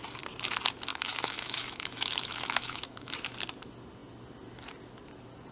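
Clear plastic accessory bags crinkling as they are handled, dense crackling for about three seconds, then a few quieter rustles.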